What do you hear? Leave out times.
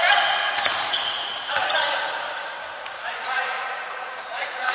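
Live game sound on an indoor basketball court: a basketball bouncing on the hardwood, with players' voices calling out over the play.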